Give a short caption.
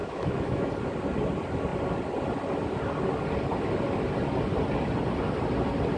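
Metro train noise in an underground station: a steady rumble that grows slowly louder, with brief pitched whines coming and going several times.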